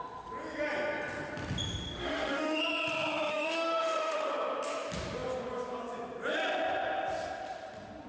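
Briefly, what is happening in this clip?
Volleyball rally in a sports hall: the ball is struck again and again, giving sharp thuds that echo around the hall, with players shouting calls to each other between the hits.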